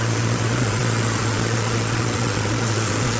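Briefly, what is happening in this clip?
Steady low machine hum of a restaurant kitchen's ventilation and equipment, with chicken breasts grilling on a char-broiler. Metal tongs click faintly a few times as the pieces are turned.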